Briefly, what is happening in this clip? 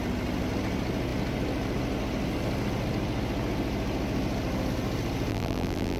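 Tractor engine running steadily as it pulls through deep floodwater, with water churning and splashing against the big tyres.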